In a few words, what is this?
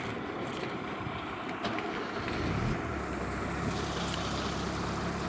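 vehicle engine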